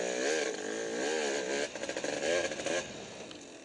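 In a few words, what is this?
dirt bike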